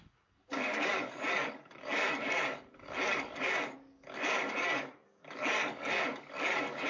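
Starter cranking the 1948 Silver King Model 42 tractor's engine on a 6-volt battery, turning it over in even surges about one and a half times a second without it firing, then stopping near the end.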